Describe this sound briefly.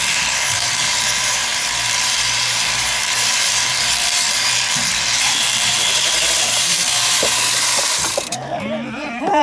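Electric sheep-shearing handpiece, driven by an overhead motor through a jointed drive arm, running steadily as it clips through a lamb's fleece.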